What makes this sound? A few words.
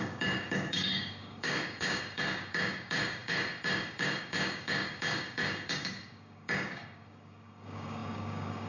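hammer on anvil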